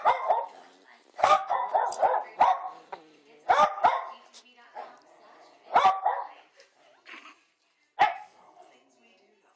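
Dog barking in short loud bursts about every two seconds, one of them a quick run of several barks in a row.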